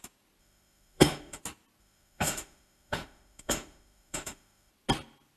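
Computer mouse clicking: about ten sharp clicks spread over the few seconds, several in quick pairs like double-clicks.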